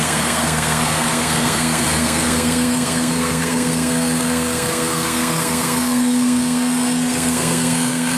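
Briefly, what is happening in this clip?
Passenger multiple-unit train pulling out of the platform, its motor whine rising steadily in pitch as it accelerates.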